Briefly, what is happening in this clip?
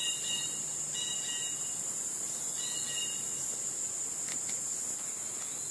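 Steady, high-pitched chorus of insects in woodland, running without a break.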